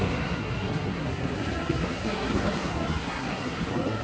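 Propeller-driven vintage warbird flying over, its piston engines giving a steady, loud drone.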